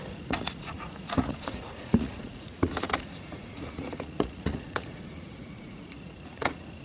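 Scattered light knocks, clicks and rustles, irregular and unevenly spaced: footsteps and handling noise on the RV roof.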